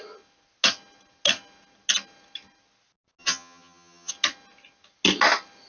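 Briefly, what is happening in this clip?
Short, irregular clicks and taps of card and foam tape being handled, about eight in all.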